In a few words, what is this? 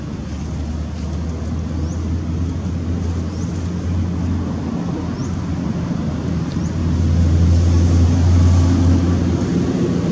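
background noise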